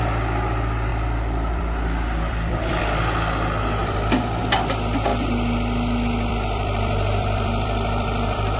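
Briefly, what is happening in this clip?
Caterpillar tracked excavator's diesel engine running steadily while it digs and lifts sandy soil, with a few short sharp knocks along the way.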